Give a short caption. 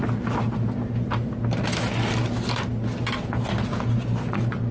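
Rustling and crinkling of a rolled diamond painting canvas and its plastic glue-cover film being handled and pressed flat, with scattered small crackles and clicks.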